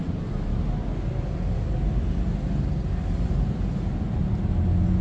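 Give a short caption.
Low, steady rumble of a double-decker tour bus's engine and the surrounding city traffic, heard from the open upper deck.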